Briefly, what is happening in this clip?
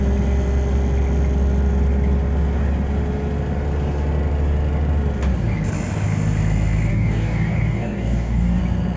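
Underfloor diesel engine and ZF Ecomat transmission of a Class 172 DMU, heard from inside the passenger saloon as the train accelerates away from a station.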